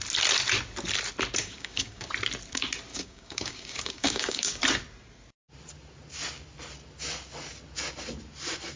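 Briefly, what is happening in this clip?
Hands pressing and kneading a clear, bubbly slime, with dense crackles as the trapped air is squeezed.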